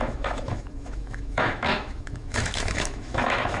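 Tarot cards being handled and shuffled: a few irregular rustling, papery strokes, thickening into a quicker run of them in the second half.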